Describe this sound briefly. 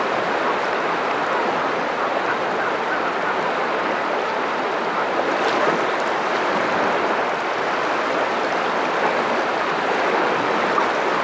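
Sea surf washing over a rocky shoreline: a steady wash of water.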